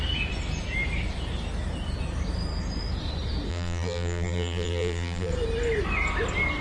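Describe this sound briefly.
Birds chirping and calling over a steady low background rumble.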